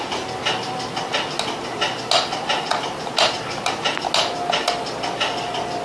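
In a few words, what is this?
light switch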